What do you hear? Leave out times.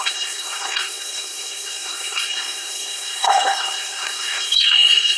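Water dripping and plopping in small scattered drops as a bufflehead duck dives.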